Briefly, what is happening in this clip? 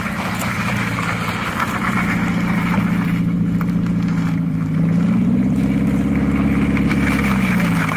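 Loud Toyota KE70 Corolla four-cylinder engine revving hard, its pitch rising and falling over and over as the car is thrown around a cone.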